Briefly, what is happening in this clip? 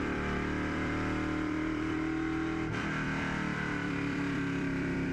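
Race-prepared stock car's V8 engine at full throttle, heard from inside the cockpit over road and wind noise.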